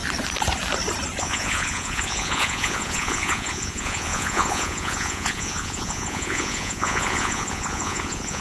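Pond water sloshing and splashing as a man wading waist-deep hauls in a cast net by hand, over a steady low rumble.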